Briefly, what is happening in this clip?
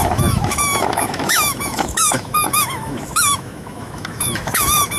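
Wooden push-along baby walker squeaking as it rolls.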